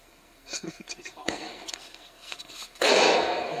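A firework going off: a sharp crack about one and a half seconds in, then a loud bang about three seconds in whose noise dies away over about a second.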